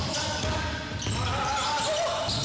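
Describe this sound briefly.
Basketball game on a hardwood gym floor: the ball bouncing as it is dribbled, and sneakers squeaking as players cut and stop.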